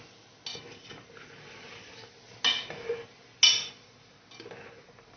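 Metal spoon stirring beef chunks in an aluminium pressure cooker and scraping the browned bits off the bottom, with a few sharp clanks of spoon against pot, the loudest a little past halfway.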